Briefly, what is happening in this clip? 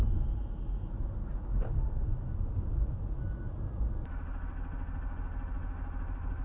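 Steady road and engine rumble of a moving car.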